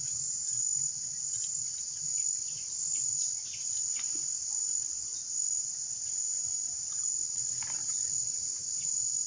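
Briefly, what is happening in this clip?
A steady, high-pitched chorus of insects, such as crickets or cicadas, trilling without a break, with faint scattered clicks under it.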